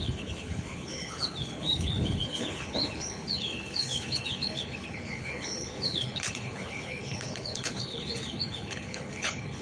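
Small birds chirping over and over in short falling notes. A couple of sharp clicks, about six and a half and eight seconds in, come from raw crab shells being cracked and cleaned by hand on a boti blade.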